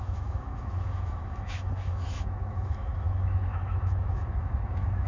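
Low, steady rumble of an approaching freight train's diesel locomotives, slowly growing louder.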